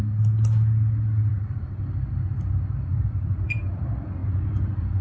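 Steady low hum of the workbench room, with a few faint clicks as multimeter probe tips touch the circuit board. A brief beep comes from the Fluke 115 multimeter about three and a half seconds in, as it reads a diode drop of 0.637 on a pin of the MagSafe board.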